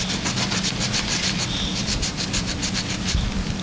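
Pen-on-paper scribbling: quick, even rubbing strokes across a sheet of paper on a tabletop, several a second, that stop about three seconds in.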